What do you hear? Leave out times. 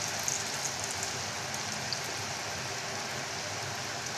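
Bottle gourd kofta fritters deep-frying in hot oil in a kadhai: a steady sizzle of bubbling oil.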